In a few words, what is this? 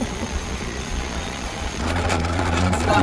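car engine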